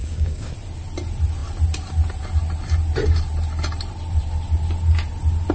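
Scattered light metallic clicks and ticks of a screwdriver working the nuts on a ceiling fan's metal motor housing, over a low hum and a thin high hiss.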